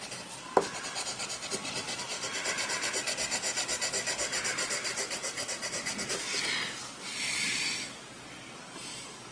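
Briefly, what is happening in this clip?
Coloured pencil shading on drawing paper in quick back-and-forth strokes, a steady scratchy rubbing, with a few short light clicks scattered through it.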